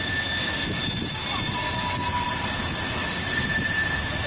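Freight train trash cars rolling through a tight curve: a steady, dense rumble of wheels on rail. Over it runs a thin, high, steady wheel squeal, and a second, lower squeal is added briefly about one and a half seconds in.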